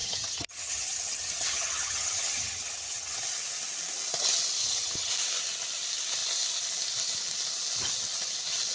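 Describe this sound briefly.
Small tengra catfish sizzling as they fry in hot oil in a large iron kadai, a steady hiss. There are a few soft knocks as they are stirred.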